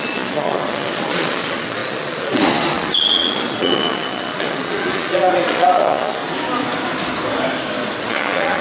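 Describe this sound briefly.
Squash rally: a handful of sharp ball strikes off racket and walls, ringing in the hall, with brief sneaker squeaks on the wooden court floor.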